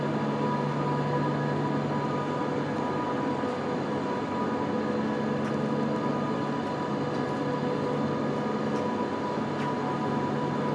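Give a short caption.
A train's machinery humming steadily: several steady tones, low and mid-pitched, over a constant noise, with no wheel clatter.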